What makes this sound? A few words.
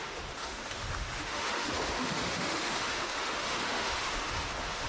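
waves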